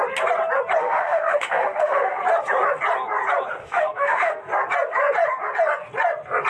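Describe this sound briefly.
A guard dog barking rapidly and almost without pause in aggressive protection training, worked up against a decoy.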